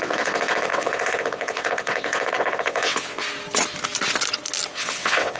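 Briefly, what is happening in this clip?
Hot tip of a plastic welding iron scraping and ticking over a polyethylene water tank as melted plastic is worked over the repair.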